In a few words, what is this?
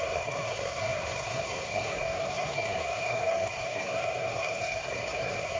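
air compressor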